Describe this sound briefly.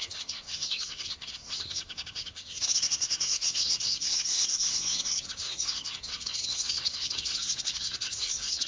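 Bird-lure recording of small birds chattering, led by Eurasian tree sparrows squabbling.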